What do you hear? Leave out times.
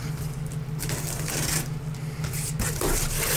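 Cardboard shipping case of trading-card boxes being opened.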